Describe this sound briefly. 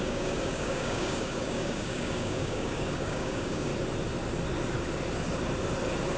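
Embraer E190 airliner's jet turbines running with a steady whine while it is pushed back by a tug.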